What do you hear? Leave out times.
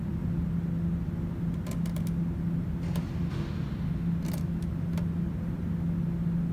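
Steady low machine hum, with a few sharp clicks of a screwdriver working at the fuel line fitting on a vehicle's fuel tank.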